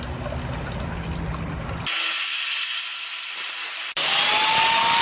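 Power-tool noise in edited segments: a rough, moderate noise, then from about two seconds in a loud tool noise with a low hum. It cuts at about four seconds to a portable table saw running with a steady motor whine, ripping a board into strips.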